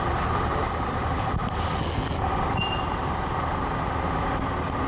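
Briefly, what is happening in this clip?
High-speed passenger catamaran's engines running as it manoeuvres into harbour: a steady drone with a whine on top.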